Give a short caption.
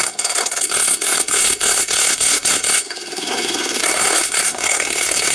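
Long-handled turning tool cutting into a large red wood log spinning on a lathe.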